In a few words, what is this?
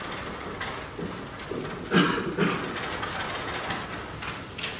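marker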